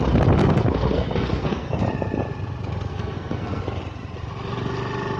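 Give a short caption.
Motorcycle engine running along the road, heard from the bike with wind on the microphone.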